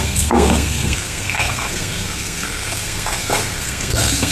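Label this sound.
frying pan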